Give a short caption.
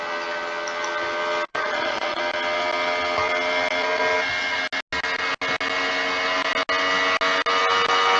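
A steady machine hum made of several tones that grows gradually louder, broken by a few brief dropouts.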